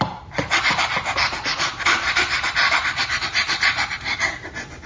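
Rapid, dog-style panting: a quick, even run of short breaths that starts just under a second in and grows fainter near the end.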